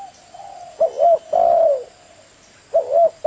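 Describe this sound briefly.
Spotted dove (tekukur) cooing.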